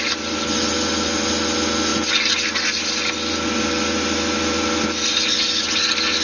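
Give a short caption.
Jasic Cut 45 air plasma cutter cutting steel sheet on a homemade CNC table.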